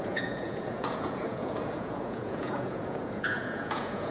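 Badminton rally: sharp cracks of rackets striking the shuttlecock, the loudest about a second in and near the end, with short squeaks of court shoes on the mat, over a steady background hum of the hall.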